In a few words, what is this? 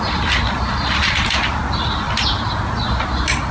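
cat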